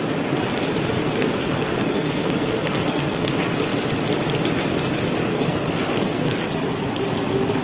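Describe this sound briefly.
Heavy rain falling steadily on wet ground and puddles.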